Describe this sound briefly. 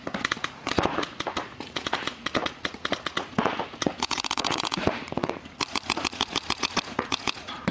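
Paintball markers firing.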